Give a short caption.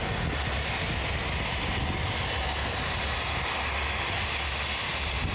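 Twin rear-mounted turbofan engines of a business jet running loud and steady as it taxis close by: a dense rush with a thin, steady high whine on top.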